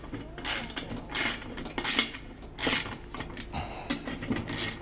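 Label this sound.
ratchet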